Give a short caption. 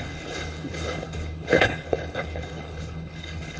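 Hands scooping and scraping soil and rotted leaf mulch into a planting hole, with irregular scrapes and crackles of dry leaves.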